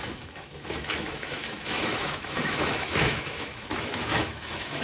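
Grey plastic mailing bag rustling and crinkling as a large folded garment is pulled out of it, with a sharp crackle about three seconds in.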